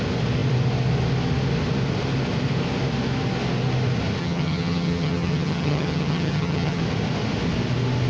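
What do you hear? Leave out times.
Cabin noise of a 2018 New Flyer XD40 diesel city bus under way.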